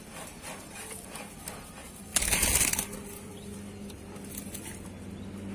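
A caged jinjing batu, a large black bird, flapping its wings once in a brief half-second flurry inside its wire cage as it goes from the floor up to its perch. A steady low hum runs underneath.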